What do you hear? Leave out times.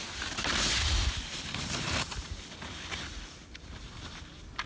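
Alpine skis scraping and carving through chopped mogul snow as a skier turns close past the microphone.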